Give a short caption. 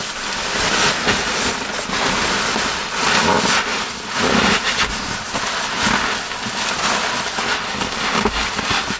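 Crinkly rustling and crackling of nylon fabric.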